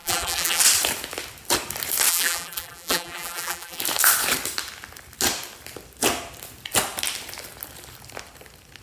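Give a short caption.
Slime being squished and stretched by hand: fluffy white-and-blue slime with small beads in it gives irregular crackling, popping squishes as air pockets burst.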